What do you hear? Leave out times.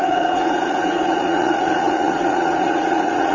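Turnigy Aerodrive SK3 6354-260kv brushless outrunner motor of an electric longboard spinning the belt-driven rear wheel freely, a steady whine at the throttle-limited top speed of about 10 mph.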